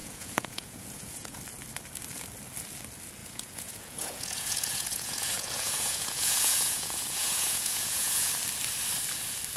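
Wood fire crackling under a boiling pot, with a sharp pop about half a second in. From about three and a half seconds in, beer is poured from a can into the boiling pot of vegetables, splashing and fizzing as it foams up.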